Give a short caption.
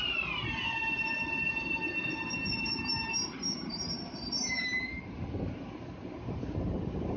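Long Island Rail Road electric multiple-unit train running past the platform: a steady rumble of wheels on rail and motor whine.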